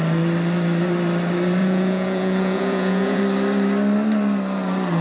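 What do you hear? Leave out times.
Dodge Ram pickup's Cummins turbo-diesel pulling a sled at full throttle.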